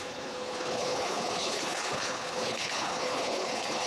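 Zeny Cut 50 plasma cutter switched on and running. Compressed air hisses steadily through a makeshift scrap air hose, over a steady hum, with a few sharp clicks. It is being tested to see whether the hose hookup works.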